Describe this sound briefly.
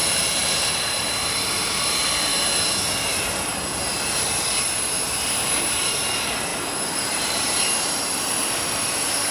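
Radio-controlled model helicopter hovering low over the ground and turning slowly in place.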